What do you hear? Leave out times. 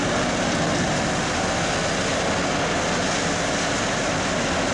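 Jenz AZ660 wood grinder running under load on its Mercedes 625 hp V8 diesel, mixed with the diesel of a Hitachi Zaxis 170W wheeled excavator feeding it green waste. The noise is loud and steady throughout.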